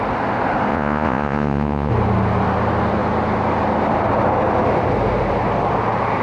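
Road traffic: a steady rumble that swells twice, once about half a second in and again about three and a half seconds in, like vehicles going by.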